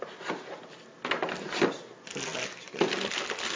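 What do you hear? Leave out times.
Unboxing handling noise.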